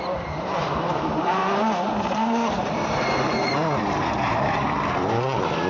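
Rally car engine at full attack, its pitch rising and falling as the driver changes gear and lifts and blips the throttle through a bend. The swings come quickest about three and a half seconds in and again near the end.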